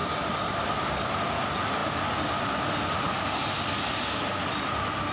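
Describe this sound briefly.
Express train passing at speed close to the platform: a loud, steady rumble of coach wheels on the rails, with a steady high tone running through it.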